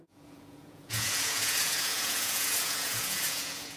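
Hand-held electric whisk running in a stainless-steel bowl, whipping double cream toward thickness; a steady hissing noise that starts about a second in.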